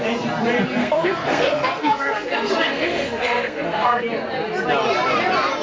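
Many people talking at once: loud, overlapping chatter of voices in a crowded room.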